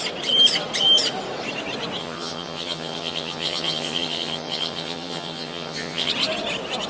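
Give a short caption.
Many caged budgerigars and lovebirds chirping together.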